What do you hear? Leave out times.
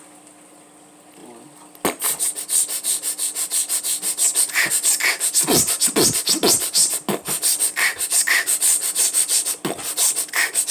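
Hands scratching and rubbing quickly against a bed comforter.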